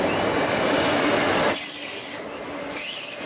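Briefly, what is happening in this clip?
Multilevel autorack freight cars rolling past close by: a steady, loud noise of steel wheels on rails with rattling and clatter, and brief high wheel squeals at times.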